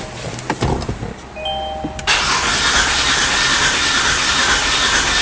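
Kia Sportage petrol engine cranking over on the starter without catching: a crank-no-start. A few clicks and a short beep come first, then the steady cranking starts suddenly about two seconds in.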